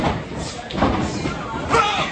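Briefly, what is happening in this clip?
Bodies slamming onto a wrestling ring's mat.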